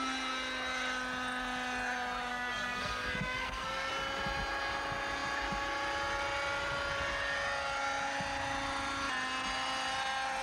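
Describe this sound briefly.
Engine and rotor of a Robbe Ecureuil radio-controlled model helicopter in flight, a steady buzzing whine.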